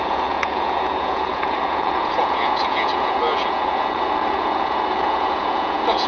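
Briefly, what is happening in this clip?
Inside the cab of a Land Rover Defender 90 Td5 on the move: its 2.5-litre five-cylinder turbodiesel running steadily at cruising speed, with constant engine and tyre noise.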